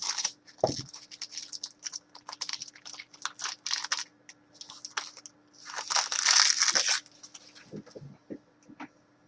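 Trading-card pack wrapping crinkling and tearing as a foil card pack is torn open, with the loudest run of crinkling about five and a half to six and a half seconds in.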